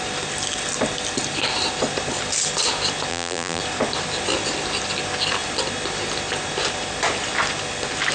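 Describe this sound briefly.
A man chewing mouthfuls of jollof rice eaten by hand, close to the microphone: wet mouth clicks, smacks and bites scattered irregularly.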